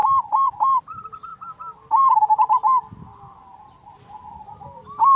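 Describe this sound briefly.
Zebra dove (perkutut) singing.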